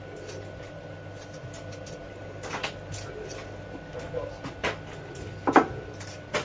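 Small knife peeling a potato: faint scattered scraping clicks, with a few sharper knocks on a wooden chopping board, the loudest about five and a half seconds in.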